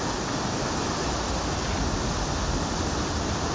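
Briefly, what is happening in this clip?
Steady rushing noise of fast-flowing floodwater.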